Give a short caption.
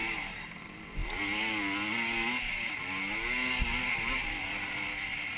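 Motocross dirt bike engine revving up and falling back again and again as the rider works the throttle through the gears, heard close up over a steady wind rush.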